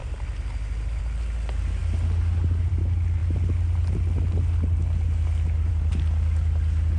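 Low rumble of 4x4 vehicles driving slowly along a rough dirt track, with heavy wind buffeting on the microphone and scattered short knocks.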